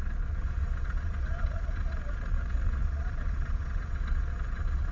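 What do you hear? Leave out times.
Motorboat running steadily under way, a constant low rumble with a few steady tones above it, and faint voices now and then.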